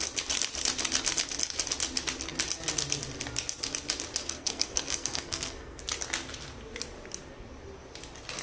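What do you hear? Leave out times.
Crinkling of a plastic sattu packet as it is squeezed and shaken to pour the flour into a bowl.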